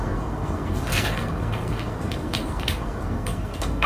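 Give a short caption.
Small clear plastic balls being set down one by one on a wooden tabletop: a series of light clicks and knocks.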